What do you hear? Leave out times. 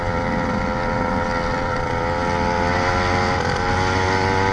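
YD 100 two-stroke bicycle engine running through a large expansion-chamber exhaust, its pitch climbing and easing off repeatedly.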